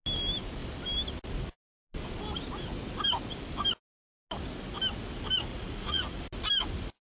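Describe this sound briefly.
Bald eagles calling: a run of short, high-pitched chirping notes, repeated many times, which the uploader takes for a parent and possibly the young eagle. Faint steady hiss underneath, and the sound drops out completely for a moment several times.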